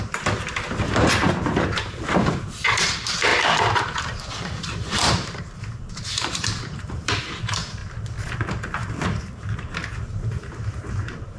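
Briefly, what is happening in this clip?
A plastic hood bezel and wiring on a Can-Am Defender being handled and fitted by hand: irregular clicks, light knocks and rustling.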